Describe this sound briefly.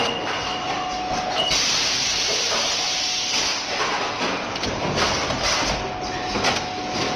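Pneumatic machinery on a bottle production line running: repeated sharp hisses of compressed air being released, with mechanical clicks and clatter and a faint steady whine underneath.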